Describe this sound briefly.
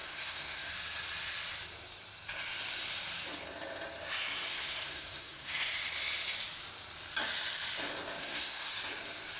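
80/20 ground beef sizzling on a hot cast-iron griddle as the patty is smashed flat with a steel spatula. Occasional scrapes and clacks of the spatula against the griddle.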